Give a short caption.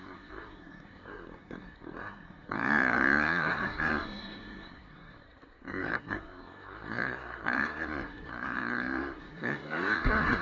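Dirt bike engine revving up and down again and again as the throttle is opened and shut through the ride, with several loud full-throttle pulls.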